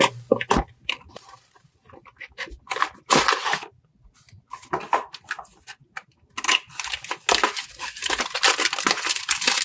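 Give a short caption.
Packaging being opened by hand: a cardboard booster box slit with a hobby knife and a black foil bag torn and crinkled open, in long stretches of tearing and rustling. Scattered clicks and taps of handling come first.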